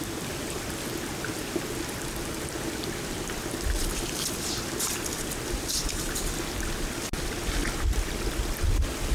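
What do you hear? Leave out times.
Sambar stag wallowing in a muddy pool.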